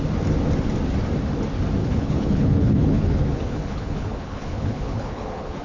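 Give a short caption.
Thunderstorm.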